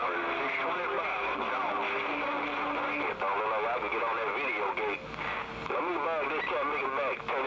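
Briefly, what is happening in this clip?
CB base-station radio receiving distant skip stations: voices come through a haze of static, bending and wavering in pitch.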